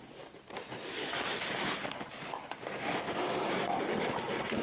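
Cardboard shipping box being opened by hand: packing tape pulled off, crumpled brown packing paper rustling and crinkling, and small knocks of the cardboard flaps, with a louder burst of handling near the end.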